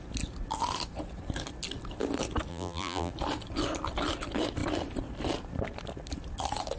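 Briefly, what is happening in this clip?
Close-miked biting and chewing of whole pickles: crisp crunches coming in quick, irregular succession.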